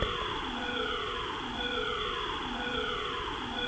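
A faint siren in the background whose pitch falls and starts again about once a second, over low room hiss.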